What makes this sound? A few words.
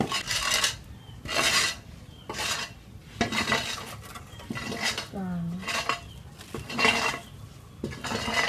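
scraping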